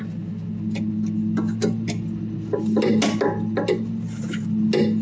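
Scattered metal clicks and clanks of a steel pry bar knocking against the sway bar and the old sway bar end link as the link is levered out past the sway bar, the sharpest clanks a little past halfway. A steady low hum runs underneath.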